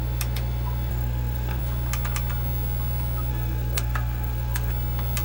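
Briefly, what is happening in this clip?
Scattered, irregular key presses on a computer keyboard, a few in quick clusters, over the steady low hum of a running IBM PC AT.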